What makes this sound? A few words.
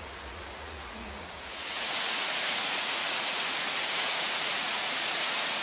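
waterfall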